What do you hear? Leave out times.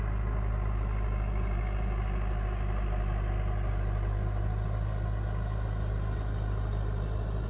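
Heavy diesel engine of earthmoving machinery running steadily.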